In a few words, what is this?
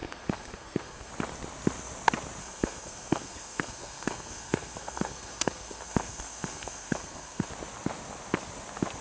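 footsteps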